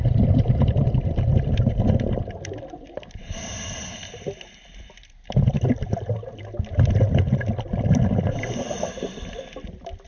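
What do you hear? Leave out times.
Scuba diver breathing through a regulator underwater.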